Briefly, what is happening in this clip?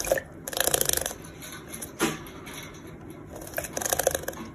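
White Java sparrow bathing in a small plastic bird bath, splashing water and flicking its wings.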